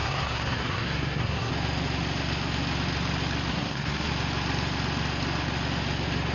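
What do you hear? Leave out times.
Massey Ferguson 135 tractor engine running steadily at a constant speed under load, driving an irrigation water pump by a long flat belt.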